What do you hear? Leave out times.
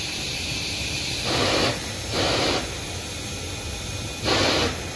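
Short hisses of compressed air being let out from a regional passenger train standing at the platform.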